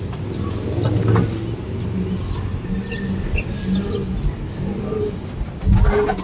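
Racing pigeons cooing faintly in short, low, repeated phrases, with a brief thump about five and a half seconds in.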